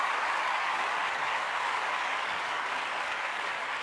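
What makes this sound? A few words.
applause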